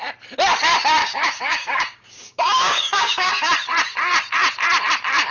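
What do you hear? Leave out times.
Loud, rapid pulsing laughter in about eight bouts separated by short breaks.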